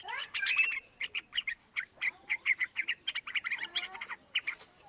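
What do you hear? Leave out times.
Young yellow-vented bulbul singing.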